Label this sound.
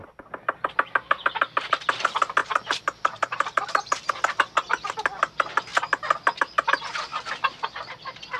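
rooster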